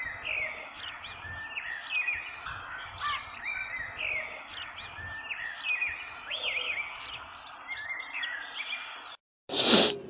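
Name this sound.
birds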